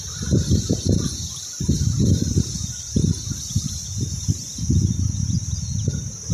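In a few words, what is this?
insect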